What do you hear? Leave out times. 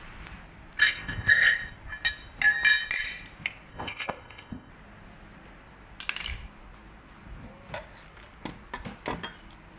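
Metal and plastic planer accessories (a fence guide, blade gauges and a blade holder) clinking and knocking against each other and a tile floor as they are picked up and handled.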